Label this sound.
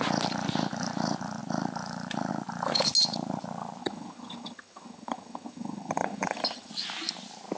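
cat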